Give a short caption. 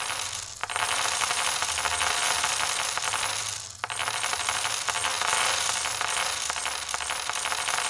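A continuous jingling cascade of coins, like a shower of coins pouring down, over a low steady hum, with a few brief dips.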